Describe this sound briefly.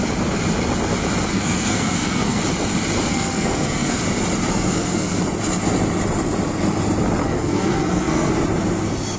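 Claas Medion 340 combine harvester running at work in a maize field, a steady, loud drone of its engine and threshing machinery.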